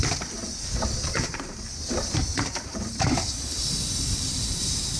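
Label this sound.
nail gun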